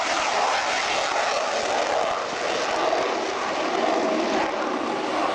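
F-14A Tomcat's twin Pratt & Whitney TF30 turbofans at full power in afterburner on takeoff: a loud, steady jet roar as the aircraft lifts off and climbs away.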